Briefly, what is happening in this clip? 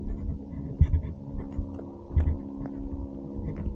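Footsteps crunching on a gravel trail, with irregular low thumps from the camera being carried, over a faint steady hum.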